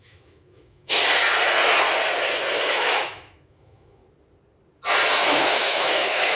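Expanding polyurethane foam hissing out of a gun-type foam applicator in two bursts: one of about two seconds starting about a second in, then another starting near the end.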